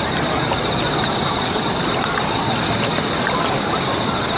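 Outdoor ambience: a steady hiss with a constant high-pitched buzz, and a few sharp clicks, the loudest about two seconds in.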